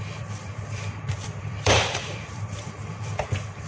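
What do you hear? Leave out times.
Pandesal bread dough being kneaded by hand on a granite countertop.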